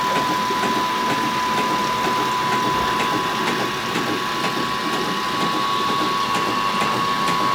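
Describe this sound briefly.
Working wooden model of a water-powered sawmill running: a steady, fast rattling clatter of its wooden mechanism with a constant whine over it.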